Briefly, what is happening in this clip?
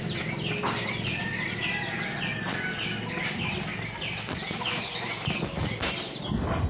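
Many birds chirping and calling in the trees.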